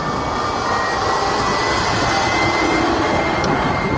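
Steady road and wind noise from riding a bike along a paved lane, with a faint steady high whine and one small click near the end.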